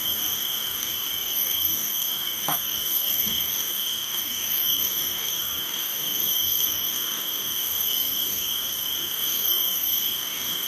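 Steady high-pitched insect chorus in a tropical forest: several shrill tones holding unbroken, with a single click about two and a half seconds in.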